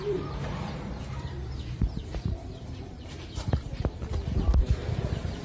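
A few short, sharp taps and knocks, spaced irregularly, the loudest about four and a half seconds in, over faint outdoor background.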